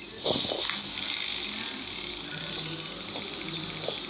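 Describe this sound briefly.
Insects chirring steadily in a high-pitched, unbroken chorus, swelling louder a few times.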